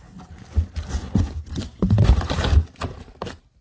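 Cardboard box holding a new catalytic converter being handled, with a run of knocks, scrapes and low thumps, loudest in the second half. It cuts to near silence for a moment just before the end.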